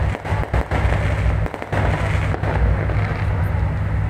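Aerial fireworks bursting overhead in a dense, continuous run of bangs and crackle.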